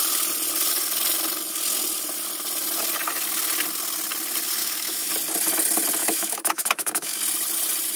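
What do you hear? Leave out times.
Coarse-grit sanding sponge rubbed back and forth by hand along a rusty steel bayonet blade, scrubbing through the rust layer.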